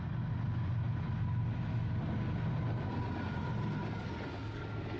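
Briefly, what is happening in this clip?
A GEU-40 diesel-electric locomotive passing at speed.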